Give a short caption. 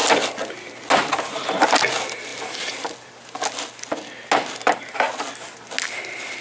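Hard plastic action figures knocking and clacking against each other and the plastic toy street set as they are handled.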